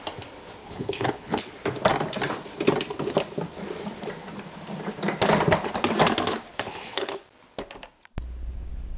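Plastic knocks, clicks and rustling of a Shop-Vac's motor head being handled and taken apart, in quick irregular strokes. Near the end it cuts off abruptly to a steady low hum.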